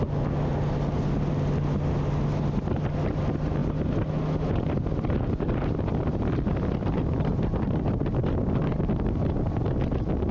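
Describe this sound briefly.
Heavy wind rushing over the microphone of a bass boat running at speed, with the outboard motor's steady low drone underneath.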